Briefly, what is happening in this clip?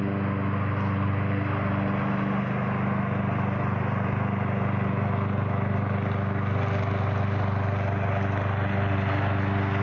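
Gasoline engine of a self-driving lawn mower running steadily at a constant speed, its note unchanging.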